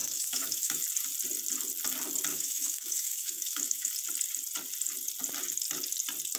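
Sliced shallots frying in hot oil in an aluminium wok: a steady sizzle, with frequent scrapes and taps of a metal ladle stirring them as they are sautéed until half-cooked.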